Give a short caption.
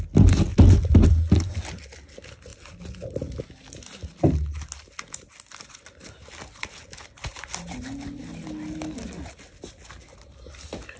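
Hands kneading and stretching sticky slime to mix in green food colouring.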